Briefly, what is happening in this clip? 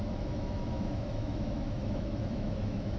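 Boeing 777-200ER's Rolls-Royce Trent 892 turbofan and the rushing airflow on final approach, heard inside the cabin at the window: a steady low rumble, with a faint hum that comes and goes a few times.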